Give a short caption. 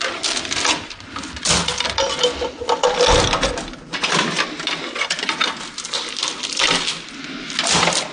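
Irregular clattering, rustling and clicking as a coil of quarter-inch plastic air line and its fittings are handled.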